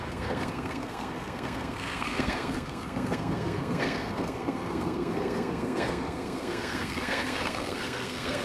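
Steady riding noise from an e-bike under way: wind rushing over the handlebar-mounted camera's microphone, mixed with the tyres rolling over the track.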